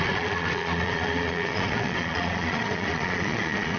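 Steam locomotive moving off slowly: a steady hiss and running noise with a thin, steady whine.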